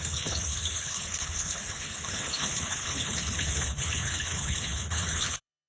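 Chopped tinda (apple gourd) pieces going into hot oil in a steel kadhai, with a steady sizzle dotted with small crackles. It cuts off suddenly shortly before the end.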